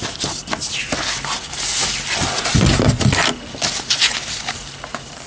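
Comic book paper rustling and handling noises as the comic is shifted and turned over on a board: a run of short rustles and clicks, with a dull, louder bump about two and a half seconds in.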